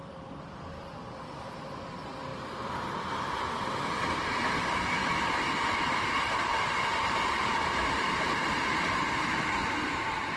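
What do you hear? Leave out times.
Maroon Hankyu Kyoto Line electric train passing by on the track.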